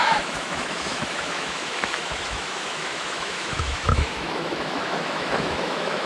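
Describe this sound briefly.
Small mountain brook running over rocks, a steady rushing.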